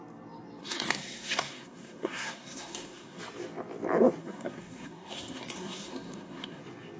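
A macaque crunching and chewing food, with irregular crisp bites starting about a second in. The loudest crunch comes a little past the middle.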